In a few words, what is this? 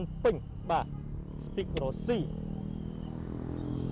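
engine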